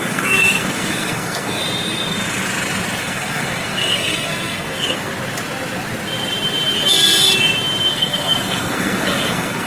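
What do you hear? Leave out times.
Dense road traffic with engines running and horns honking again and again.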